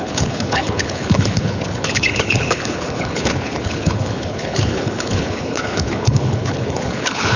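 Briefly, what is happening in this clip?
Badminton rally: a quick run of sharp racket strikes on the shuttlecock, with players' shoes squeaking and thudding on the court.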